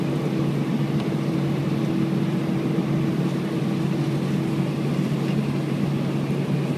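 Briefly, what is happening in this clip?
Airbus A319-114's engines idling as the jet taxis, heard inside the passenger cabin as a steady drone with a low hum.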